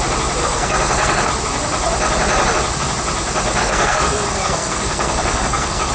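A steady hiss, with a scraping stroke about every second and a half as a small block is shaped by hand with a rasp or abrasive.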